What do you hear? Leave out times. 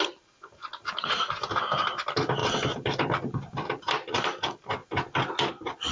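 Hand work fitting a grill clamp and bolt into a 1947 Ford's fender: a few scattered clicks.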